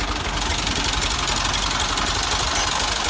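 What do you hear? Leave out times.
Tractor diesel engine running steadily with a fast, even chugging beat.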